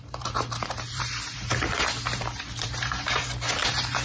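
Stiff, aged paper pages of a handmade junk journal being handled and turned, rustling and crinkling in short irregular crackles, with a few sharper crackles in the second half.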